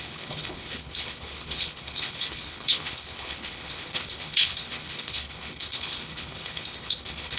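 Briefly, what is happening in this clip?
Water trickling, with many small irregular drips and splashes, over a faint low hum.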